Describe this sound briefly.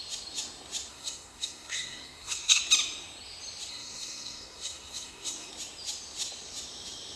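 Black woodpecker nestlings begging from the nest hole.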